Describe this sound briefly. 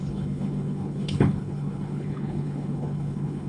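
Small plastic clicks and taps as a toy fire engine, a transforming robot figure in vehicle mode, is handled and turned in the fingers.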